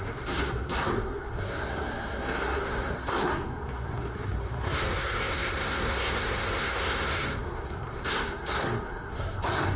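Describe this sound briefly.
JOOKE CNC pattern sewing machine stitching pocket flaps through a clear template.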